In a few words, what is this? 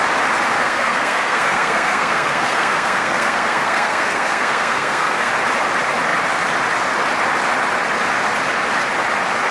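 applause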